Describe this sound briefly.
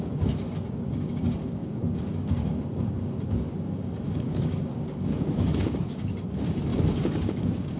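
Van Hool NewA360 city bus cruising at road speed, heard from inside the passenger cabin: a steady low drone of engine and tyres, with scattered light clicks and rattles.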